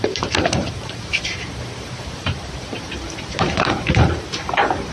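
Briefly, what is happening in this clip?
Scattered light clicks and scrapes, like claws and paws on a wooden board.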